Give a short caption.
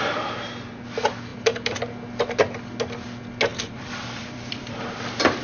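Push-button desk telephone being handled: a few knocks as it is picked up.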